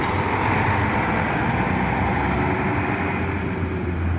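Double-decker coach's diesel engine running as the coach pulls away and drives off, with a steady low hum under a rushing engine and road noise.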